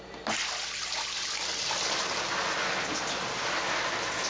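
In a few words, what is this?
shower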